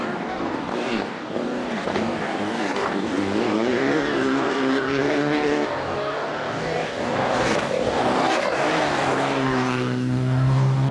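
Rally car on a loose gravel stage, its engine revving hard and falling back again and again through gear changes as it comes closer and louder. The sound cuts off suddenly near the end.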